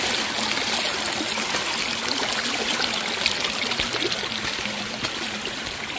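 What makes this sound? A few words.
stream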